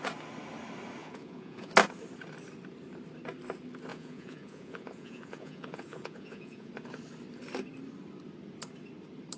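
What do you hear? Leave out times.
Scattered metallic clicks and clinks of hand tools and plug parts being handled while a power cord is rewired with an L6-30P plug.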